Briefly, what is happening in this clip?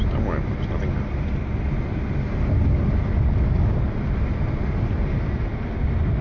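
Steady low rumble of road and wind noise inside a moving car.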